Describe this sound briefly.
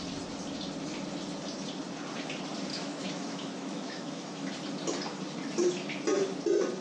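Batter frying in hot oil in a frying pan, sizzling and crackling steadily.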